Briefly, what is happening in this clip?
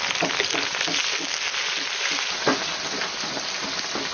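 Food frying in a pan, sizzling steadily, with frequent clicks and scrapes from stirring.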